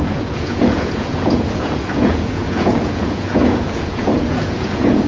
Sound effects > Objects / House appliances
In-home recording of a dishwasher in action. Domestic background material. Recorded on an iPhone 15 using Voice Recorder. No external microphone.
ambient, background, mundane, rhythmic